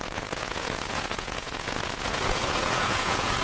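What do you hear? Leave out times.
Very loud, heavily distorted, noise-like sound.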